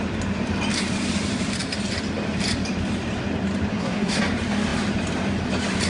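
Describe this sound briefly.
Rotary glass-bottle rinsing, filling and capping machine running: a steady mechanical hum with frequent irregular clicks and knocks from the bottles and capping heads as they turn.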